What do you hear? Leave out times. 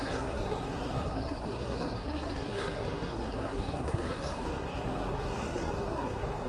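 Outdoor forest ambience: a steady hiss broken by a few short bird calls.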